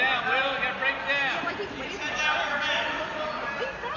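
Voices shouting in a large gym, in two main bursts in the first three seconds, calling out to wrestlers during a bout.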